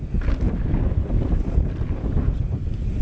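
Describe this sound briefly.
Wind buffeting the microphone of a rider moving fast on a 2019 Transition Smuggler 29er trail bike, a continuous loud rush, with scattered sharp knocks and rattles from the bike over the trail.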